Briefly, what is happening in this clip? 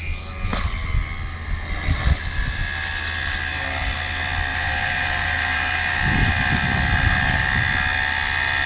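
Foam RC seaplane's electric motor and propeller whining, its pitch stepping up in stages with throttle.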